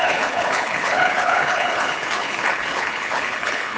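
Arena audience applauding at the end of a reining run, with a couple of long held cheers from the crowd in the first two seconds.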